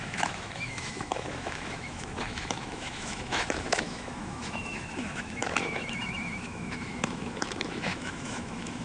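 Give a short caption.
Baseballs popping into leather gloves during a game of catch: about a dozen sharp pops at uneven intervals, some in quick pairs.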